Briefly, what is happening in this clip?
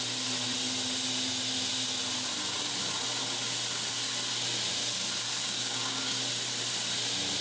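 2x72 belt grinder running steadily, its abrasive belt hissing against the wooden handle scales of a knife pressed to it as the handle is ground down, over a low motor hum that wavers slightly in pitch.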